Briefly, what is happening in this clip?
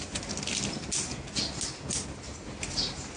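Bonsai shears snipping twigs and leaves as a tree is pruned: many sharp, irregular snips in quick runs.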